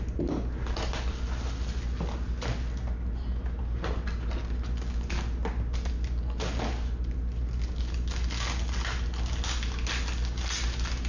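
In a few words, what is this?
foil wrapper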